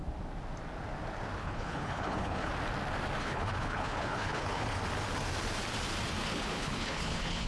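An SUV driving up and pulling to a stop; its engine and tyre noise grow gradually louder as it approaches.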